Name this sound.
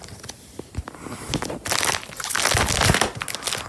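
plastic sleeve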